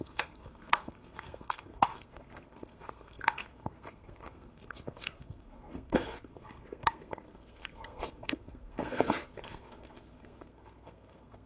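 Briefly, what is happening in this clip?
Close-miked eating: a steady run of crunches and wet mouth clicks from chewing napa cabbage kimchi and a rolled fried egg, with a few louder, longer smacks.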